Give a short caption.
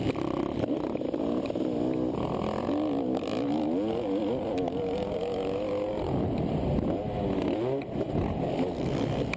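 Honda CR500's 491cc single-cylinder two-stroke engine running hard on a motocross track, its pitch rising and falling over and over as the throttle opens and closes through corners and straights.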